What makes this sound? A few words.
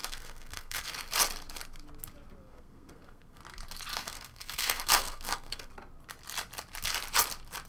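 foil wrapper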